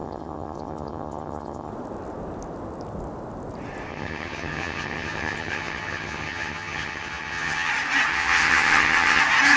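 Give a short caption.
A large flock of barnacle geese calling, a dense overlapping chorus of honks.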